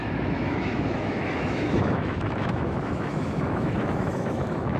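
Twin-engine jet airliner passing low overhead: a loud, steady rush of jet-engine noise, with a higher whine that swells a second or two in.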